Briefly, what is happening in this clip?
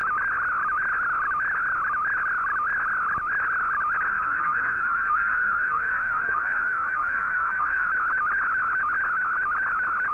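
Fldigi MFSK colour-picture transmission received on a shortwave receiver: a rapidly warbling tone between about 1 and 2 kHz over steady receiver hiss, each shift in pitch carrying the brightness of the image being sent line by line.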